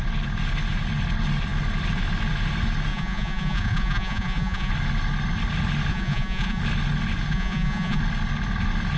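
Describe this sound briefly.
Harley-Davidson Dyna Fat Bob's V-twin engine running steadily under way, with wind and road noise over the bike-mounted camera.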